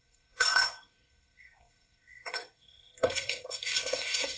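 A single sharp metal clink against a stainless steel bowl a little under a second in. From about three seconds in, a hand mixes dry flour and spice powder in the bowl with a rough rustling scrape.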